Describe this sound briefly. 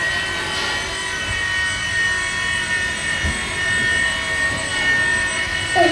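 Blade mSR fixed-pitch micro RC helicopter hovering: a steady high-pitched whine from its small electric motor and spinning rotor.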